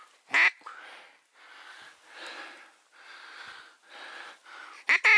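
Duck quacking loudly: one quack about half a second in and a run of quacks near the end, with a few short clipped notes. In between, softer swishing of waders pushing through marsh grass and water.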